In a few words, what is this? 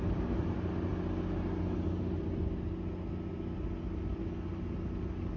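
diesel locomotive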